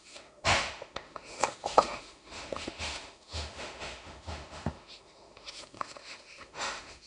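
Sheet of paper rustling and crinkling as it is folded and creased by hand, in irregular bursts.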